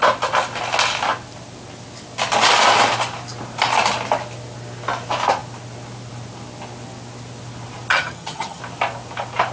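Irregular clusters of clicks and clatter, with a longer rustling burst about two seconds in, over a steady low hum.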